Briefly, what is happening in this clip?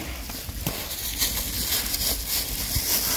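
Steady crackling hiss with scattered faint pops from a wood fire burning in a metal grill, with the odd soft tap of a knife slicing raw chicken breast on a wooden stump.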